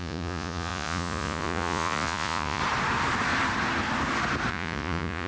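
Jet engines of a twin-engine narrow-body airliner whining as it lands, growing louder about two seconds in, over heavy wind buffeting on the microphone.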